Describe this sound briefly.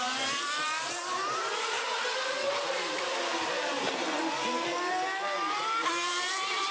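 Formula One cars' 2.4-litre V8 engines accelerating past one after another. Each one's note climbs in a stepped, rising whine broken by quick upshifts, and the passes overlap.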